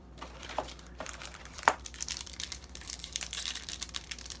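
Foil booster-pack wrapper crinkling and crackling as it is handled in the hands, with a sharper crackle about two seconds in.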